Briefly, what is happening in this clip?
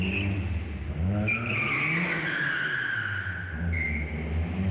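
Ford Sierra Cosworth's turbocharged 2.0-litre four-cylinder revving up again and again as the car accelerates.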